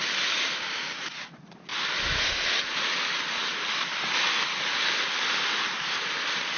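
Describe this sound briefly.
Hose shower nozzle spraying water onto black plastic mulch film.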